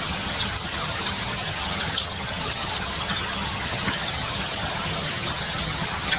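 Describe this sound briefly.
Steady rain falling on vegetation: an even hiss.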